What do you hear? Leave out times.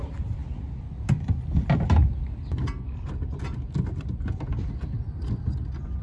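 Scattered clicks, rattles and metallic knocks from an old 1980s amplifier being taken apart by hand: screws, the sheet-metal case and front frame, and the circuit board handled and set down on a wooden bench.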